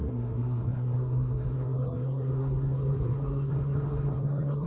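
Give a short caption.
Turbodiesel (TDI) car engine heard from inside the cabin under hard acceleration at high speed.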